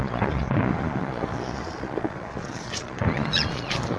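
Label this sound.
fireworks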